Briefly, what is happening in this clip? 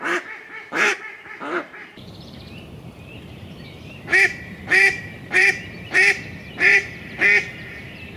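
A chubaraya decoy hen duck quacking in long series to call in drakes.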